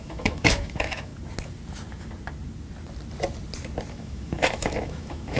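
A sheet-metal dishwasher mounting bracket being worked out of its slot in the metal frame of the dishwasher: light metal clicks and scrapes, bunched near the start and again in the last two seconds.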